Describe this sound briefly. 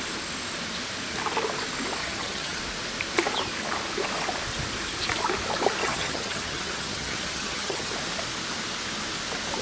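Canoe being paddled on calm water: scattered soft splashes and drips from the paddle at irregular intervals over a steady outdoor hiss, with a few short high chirps.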